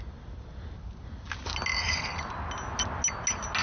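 Metal hand tools clinking as a socket and ratchet are handled: several sharp, irregular clinks with a brief high ring in the second half, over soft handling noise.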